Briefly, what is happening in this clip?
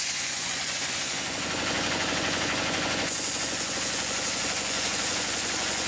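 Band sawmill running and sawing through a large red bayur (Pterospermum) log: a loud, steady machine noise with the hiss of the blade in the wood.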